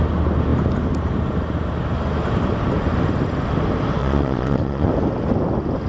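InterCity 125 (HST) diesel power car running under power as the train pulls out and draws nearer: a loud, steady low drone.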